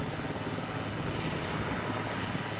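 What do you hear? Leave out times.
Coast Guard Super Puma helicopter hovering low: a steady rotor and turbine noise with a steady low hum, holding level throughout.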